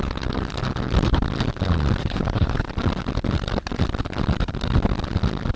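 Car driving through heavy rain: a loud, steady rush of road and rain noise with scattered crackles.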